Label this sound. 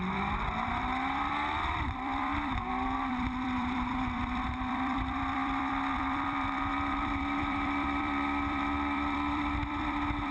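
motorcycle engine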